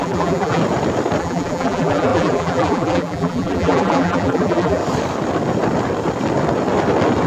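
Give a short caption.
Wind rushing over the microphone on a moving motorcycle, with engine and road noise underneath.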